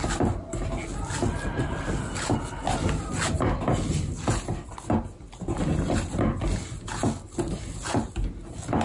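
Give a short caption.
Hands kneading soft mugwort and glutinous rice flour (shiratama) dough in a bowl.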